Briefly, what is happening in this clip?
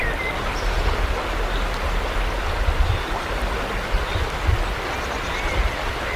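River water flowing past and lapping against a rock shelf at the water's edge, a steady rush.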